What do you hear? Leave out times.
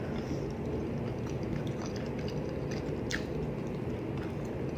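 A person chewing a mouthful of rice and curry, with scattered small wet mouth clicks over a steady low hum.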